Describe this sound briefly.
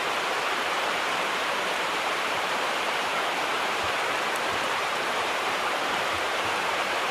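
River water rushing over rapids: a steady rush of white water.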